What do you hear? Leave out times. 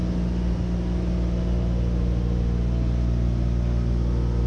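A steady machine hum with a low electric buzz.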